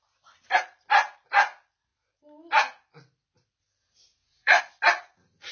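Shetland sheepdog barking: about eight short, sharp barks in quick clusters of one to three, ending in a brief whine.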